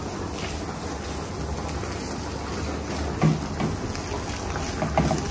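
Shredded confit duck meat with onion and shallot sizzling steadily in a frying pan as it is stirred with a silicone spatula, with a couple of faint knocks of the spatula.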